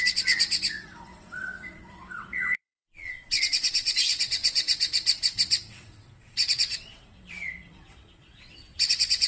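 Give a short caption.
Caged pijantung gunung (a spiderhunter) singing.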